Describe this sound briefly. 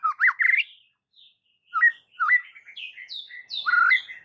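White-rumped shama singing in full voice: a fast string of varied whistled phrases, sliding up and down, with a couple of short pauses between runs.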